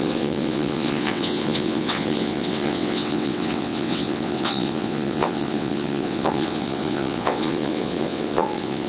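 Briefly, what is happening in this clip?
Rotary borewell drilling rig running: a steady machine drone with constant rattling and clicking.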